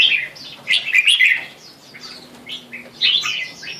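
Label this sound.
bulbul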